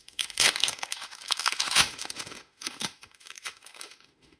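Foil wrapper of a Pokémon trading-card booster pack being crinkled and torn open by hand, loudest about two seconds in. It thins out to a few soft rustles as the cards come out.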